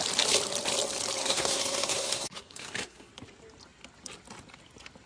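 Water running from a pipe over hands and splashing into a plastic basin, stopping suddenly about two and a half seconds in; after that, only faint small clicks of handling.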